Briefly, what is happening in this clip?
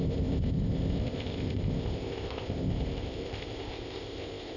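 Mountain bike riding along a sandy dirt road: tyre and wind noise.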